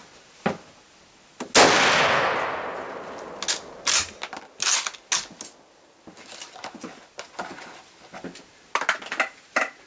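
A Mosin-Nagant M91/30 rifle fires a single 7.62x54R shot about one and a half seconds in, a sharp crack with a long echoing tail. A series of short metallic clicks and clacks follows over the next few seconds and again near the end, as the bolt is worked.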